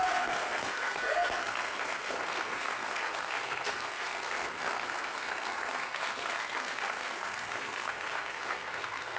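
Audience applauding steadily, starting to die away near the end.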